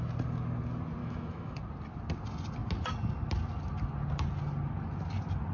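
A kick scooter being stood on and stepped about on concrete: several sharp clicks and knocks over a steady low outdoor hum.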